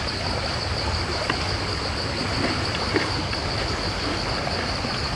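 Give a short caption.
Steady ambient background: an unbroken high-pitched drone over an even hiss, with a few sharp, light clicks here and there.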